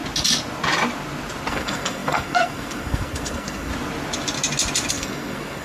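Light clicks and taps from a small diecast model car being handled: a few separate ticks, then a quick run of clicks near the end.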